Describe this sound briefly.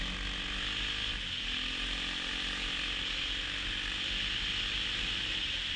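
Quad (ATV) engine running under throttle as it is ridden.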